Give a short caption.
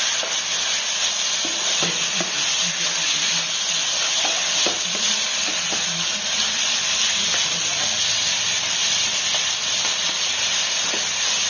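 Chicken pieces frying in hot oil and masala in a nonstick kadai, a steady sizzle, while a wooden spatula stirs and scrapes through them in scattered short strokes.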